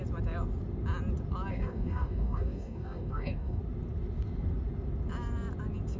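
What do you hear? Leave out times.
Car being driven, heard from inside the cabin: a steady low road and engine rumble, with a woman's voice over it for much of the time.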